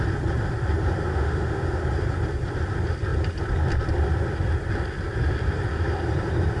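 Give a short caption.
Steady wind and road rumble on an action camera's microphone during a bicycle ride along a paved street.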